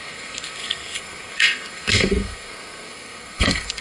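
Three short handling sounds from small fittings being worked by hand: a sharp click about one and a half seconds in, then a knock with a brief low thud half a second later, and another knock near the end.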